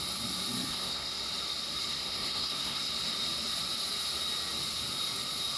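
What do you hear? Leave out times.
Sawmill bench circular saw running and ripping wet rain tree wood: a steady high whine over hissing cutting noise.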